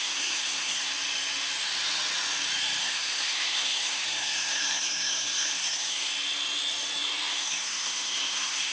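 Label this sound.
car polisher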